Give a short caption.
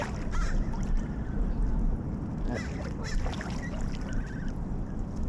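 Canada geese honking and calling on and by the water, in scattered short honks.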